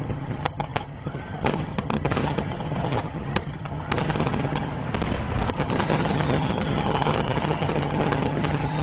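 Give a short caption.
Fireworks display in a dense barrage.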